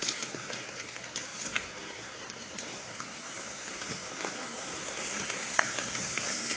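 Mountain bikes rolling past on a gravel road: tyres crunching and crackling over loose stones, with scattered sharp clicks.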